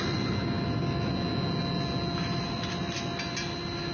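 Factory machinery running: a steady mechanical hum and hiss with a few short clicks about three seconds in.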